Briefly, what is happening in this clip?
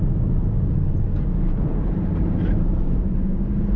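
Heard from inside the cabin, a 2020 Honda Civic Si's turbocharged 1.5-litre four-cylinder, fitted with a 27Won W2 upgrade turbo, is pulling hard on track. Its note climbs slowly several times and falls back between climbs, over steady road and wind noise.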